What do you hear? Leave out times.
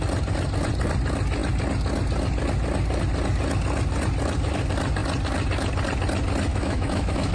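Douglas A-1 Skyraider's 18-cylinder Wright R-3350 radial engine running steadily at idle as the aircraft taxis, its four-blade propeller turning.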